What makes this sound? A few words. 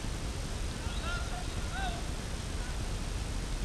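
distant calls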